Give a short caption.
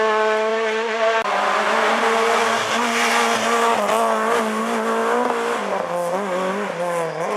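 Small hatchback rally cars driven hard through tight tarmac corners one after another, their engines revving up and falling back between gearshifts, with tyre squeal.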